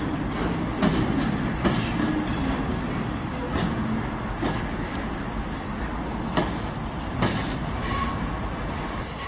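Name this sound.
train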